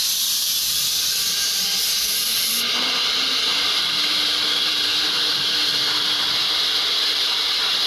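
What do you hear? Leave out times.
Three-spindle STM1325-3T CNC router spindle running at speed and routing a groove profile into a wooden cabinet door panel: a loud, steady cutting hiss with a thin high whine.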